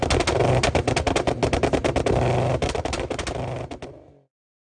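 Car engine with its exhaust popping and crackling rapidly under a low engine rumble, right after being revved, fading out about four seconds in.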